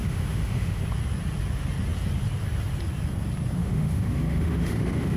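Steady low outdoor rumble, with a faint humming sound swelling near the end.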